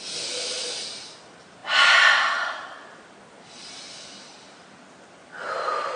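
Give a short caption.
A woman breathing slowly and deeply.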